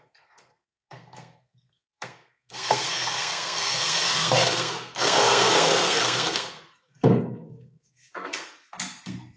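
Corded electric drill running under load into the cabinet's wooden frame in two bursts of about two seconds each, with a brief pause between them. Short knocks and clicks come before and after.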